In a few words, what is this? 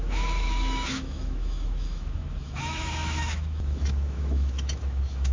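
air blow gun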